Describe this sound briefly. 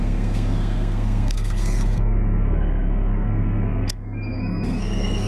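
Metal ladle knocking and scraping against an aluminium cooking pot as soup is scooped out, several separate clinks over a steady low hum.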